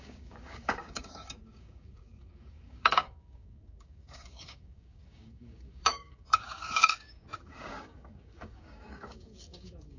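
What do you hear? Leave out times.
Intermittent clinks, clicks and knocks of small hard objects, metal and glass, being handled and set down.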